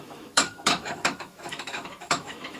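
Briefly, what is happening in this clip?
Irregular metal clicks and clatter from hand work on a vintage Karger lathe's headstock, where an MT3 face-mill arbor is being fitted in the spindle.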